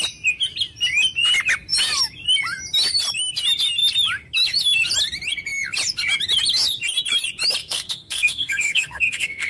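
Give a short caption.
Oriental magpie-robin singing without pause: a loud, fast, jumbled stream of varied chirps, whistles and harsh chattering notes. This is the 'gacor', 'konslet' style, with the bird running through its full repertoire of learned phrases.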